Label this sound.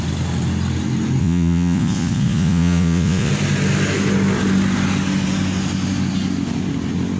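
vehicle engine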